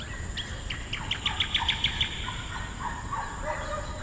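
Birds chirping outdoors: a quick run of about eight repeated high chirps starting about a second in, followed by several lower, shorter calls.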